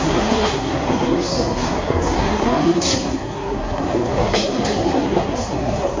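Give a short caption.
Freight train of boxcars and autorack cars rolling past at close range: a steady rumble of steel wheels on rail, with clickety-clack and frequent short, sharp high-pitched squeals and clanks from the cars.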